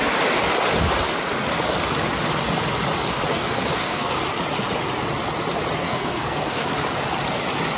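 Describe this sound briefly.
Shallow creek water running over rocks.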